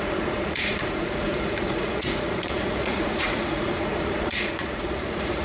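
Click-type torque wrench tightening cylinder-head cover bolts to 14 N·m: a few sharp clicks a second or two apart, each as the wrench reaches its set torque, with softer ratchet ticks and creaks between.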